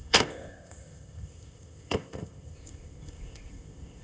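Metal clanks from locking pliers and a steel mounting strap on an AC condenser's capacitor bracket: one sharp clank that rings on briefly about a third of a second in, then two quicker clicks around two seconds in, over a low steady rumble.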